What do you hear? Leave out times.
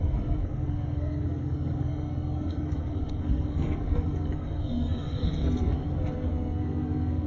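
Komatsu 931XC forest harvester working steadily under load, its diesel engine and hydraulics running as the C144 head grips and processes a tree.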